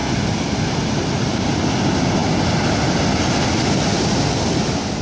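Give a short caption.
Sea surf breaking and washing up and back over a sand beach, the swash and backwash of the shore break.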